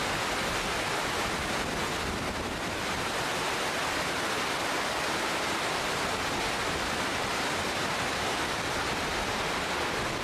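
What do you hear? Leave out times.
Steady loud rushing noise with no speech.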